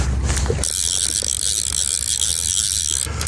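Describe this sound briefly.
Fly reel's ratcheting drag sounding while a large trout is played on the line.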